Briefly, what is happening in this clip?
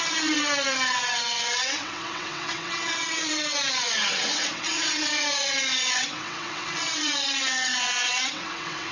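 Dremel rotary tool with a cutoff wheel cutting through a sheet-metal computer case panel.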